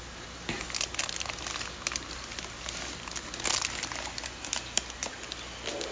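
Plastic fish shipping bags full of water crinkling as they are handled in a cardboard box and one is lifted out: a run of short crackles starting about half a second in, over a steady low hum.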